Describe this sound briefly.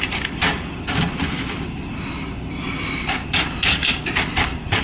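Dry pinto beans clicking and rattling against each other as fingers push them across a mat, sorting them by hand for stones and bad beans. The clicks come in several quick spells with short pauses between.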